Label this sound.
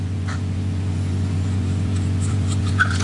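hum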